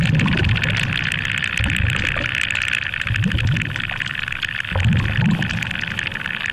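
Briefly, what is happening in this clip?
Water surging past a lure-mounted action camera underwater as the lure is pulled through the sea.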